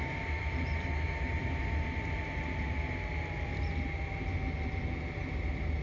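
Longer LK1 3D printer running mid-print, its part-cooling fan whirring over a steady low hum. From about two seconds in, the fan's whine slowly drops in pitch as the fan speed is turned down.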